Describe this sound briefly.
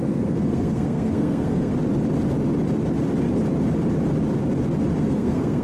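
Steady engine and airflow noise of a jet airliner in flight, heard from inside the passenger cabin as an unchanging low rumble.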